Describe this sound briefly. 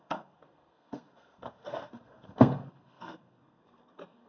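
Irregular knocks, clicks and scrapes of hands and a screwdriver working on a refrigerator's plastic freezer compartment.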